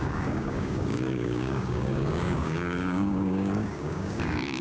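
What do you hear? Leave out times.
Motocross dirt bike engines revving hard and falling off over and over as riders ride and jump a dirt track, the engine pitch rising and dropping through gear changes and jumps. Several bikes are heard in turn.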